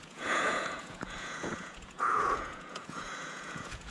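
A mountain biker breathing hard after riding, with two heavy breaths: one about half a second in and a louder one a little after two seconds.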